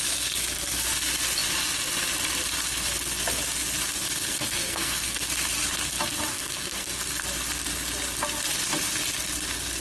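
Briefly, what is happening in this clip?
Pancake and slices of Spam frying in a nonstick pan, a steady sizzle with a few sharp clicks.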